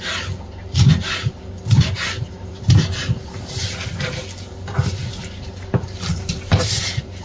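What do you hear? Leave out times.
Kitchen knife slicing honeycomb tripe on a bamboo cutting board.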